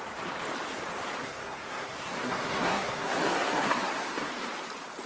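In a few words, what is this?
ocean waves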